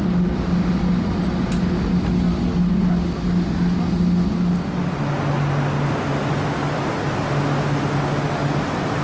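Running noise heard inside an SGM Sprinter electric multiple unit on the move: wheels on rail with a steady low motor hum. About halfway through the hum drops to a lower, uneven drone and a brighter hiss takes over, in a station beside a standing SGM train.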